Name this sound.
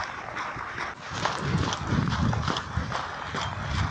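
footsteps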